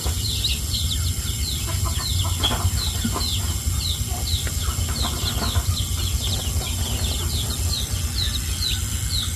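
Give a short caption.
Newly hatched chicken chicks peeping without pause.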